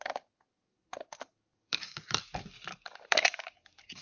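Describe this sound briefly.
Unboxing sounds: white foam mesh packaging sleeves rustling and crinkling as they are handled, with sharp clicks and taps from small plastic toy appliance parts and battery covers.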